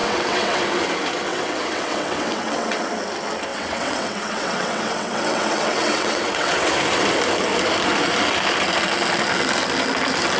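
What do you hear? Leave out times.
Lima H0-scale model of a DB class E 151 electric locomotive running on the layout with its coaches: a steady mechanical whirring rattle of motor, gears and wheels on the track.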